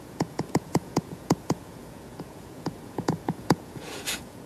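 A stylus tapping and clicking on a tablet's glass screen during handwriting: a quick run of sharp little ticks, a pause, then a few more.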